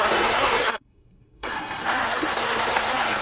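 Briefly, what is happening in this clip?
Steady flowing water from a pool water feature, a spa spillover pouring into the pool.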